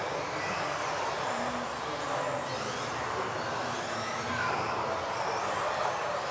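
Several electric 1:10 RC offroad buggies racing on a hall floor. Their high-pitched motor whines rise and fall as they accelerate and brake, over a steady hiss of tyres and echoing hall noise.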